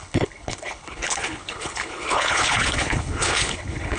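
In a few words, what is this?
creek water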